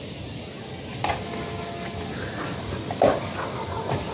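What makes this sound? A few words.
dog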